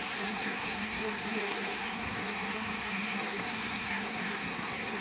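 Kitchen chimney (range hood) extractor fan running steadily: an even hum over rushing air.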